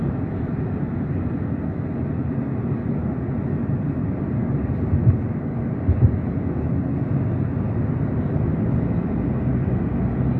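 Steady low rumble of a car travelling at highway speed, its tyre, road and engine noise heard from the car. Two brief low thumps come about five and six seconds in.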